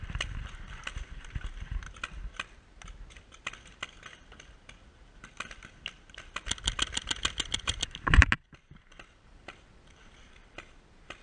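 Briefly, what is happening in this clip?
Running footsteps crunching on gravel.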